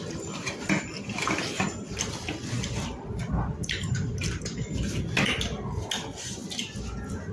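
Wet squelching and smacking of a bare hand mashing and mixing rice on a metal plate, with irregular sharp clicks as the fingers hit the plate.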